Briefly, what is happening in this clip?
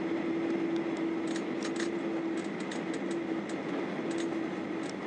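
Boeing 737-800 cabin noise in flight: the steady rush of airflow and the CFM56 turbofan engines, with a steady hum that comes and goes and scattered light ticks and rattles. The aircraft is descending toward landing.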